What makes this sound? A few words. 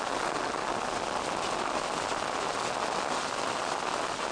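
rain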